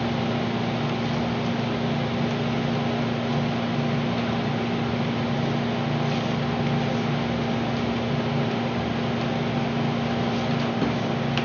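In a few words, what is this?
machine hum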